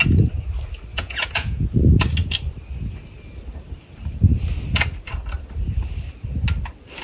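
Handling noise of a phone camera held to a scope: scattered sharp clicks and dull low bumps at irregular moments.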